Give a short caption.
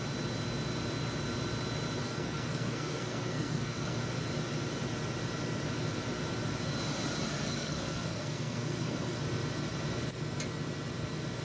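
Steady, loud drone of large motor-driven machinery.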